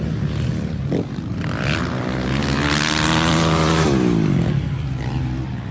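Motocross dirt bike engines revving on the track, the pitch climbing to a peak about three and a half seconds in and then falling away.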